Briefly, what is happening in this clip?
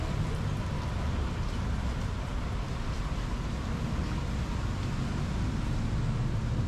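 Road traffic on a rain-wet city street.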